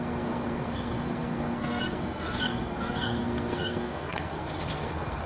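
Distant birds calling four times in quick succession, each call a short choppy series, over a faint steady low hum. Two sharp clicks come near the end.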